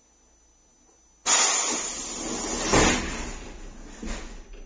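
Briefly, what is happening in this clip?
Pneumatic sliding doors of a PaFaWag EN57 electric multiple unit operating.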